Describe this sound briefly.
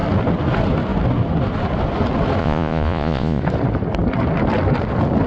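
Wind buffeting the microphone: a loud, steady low rumble and hiss with no clear tone.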